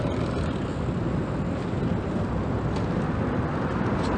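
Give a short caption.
Road traffic on a city street.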